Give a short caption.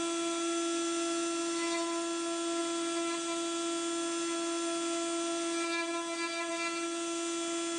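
CNC router spindle running at a steady high-pitched whine as its bit engraves a clear plastic sheet, the cutting sound shifting slightly a few times.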